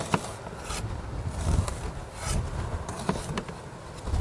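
Kitchen knife cutting vegetables on a cutting-board plate: a series of uneven short chopping and scraping strokes.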